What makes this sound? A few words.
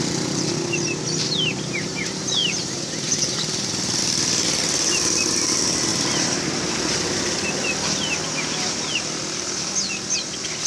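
motorcycle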